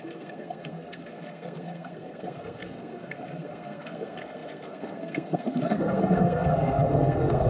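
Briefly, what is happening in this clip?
Underwater ambience.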